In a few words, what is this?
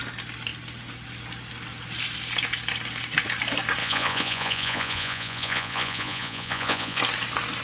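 frying pan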